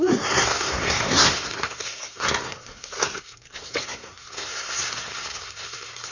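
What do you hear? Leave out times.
Clear plastic packaging crinkling and rustling as it is handled, with frequent sharp crackles.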